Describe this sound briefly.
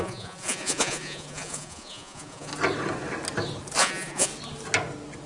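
Scattered metal clicks and clanks of a 10 mm steel rod and an adjustable spanner being worked in a bench vise as the rod is levered into a bend.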